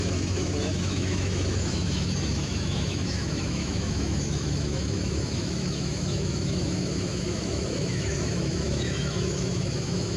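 Outdoor forest ambience: a steady low rumble under a constant high insect drone, with a few faint, brief bird chirps.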